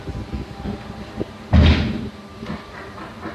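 A single dull thump just before halfway, then faint short scratchy strokes of a felt-tip marker writing on a whiteboard.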